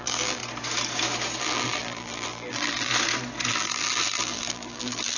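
A plastic scoop digging and scraping through nugget ice in the bin of a Gevi countertop nugget ice maker, in four rustling, clinking strokes. The ice maker's steady low hum runs underneath.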